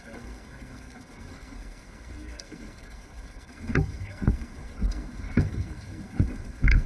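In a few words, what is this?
boat knocks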